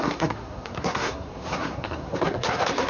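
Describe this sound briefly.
Irregular scraping and crunching of snow close to the microphone, in uneven bursts with a few short pauses, as snow on a deck railing is pushed and knocked about.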